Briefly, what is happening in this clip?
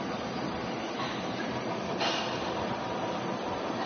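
Metal lathe running steadily while a twist drill held in the tailstock chuck bores into the spinning workpiece under a stream of cutting oil.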